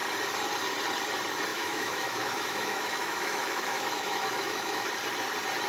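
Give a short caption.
Handheld butane canister torch burning steadily, its flame blasting into a clay crucible with a constant, even hiss.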